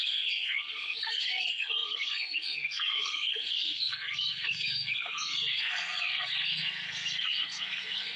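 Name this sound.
birds, milking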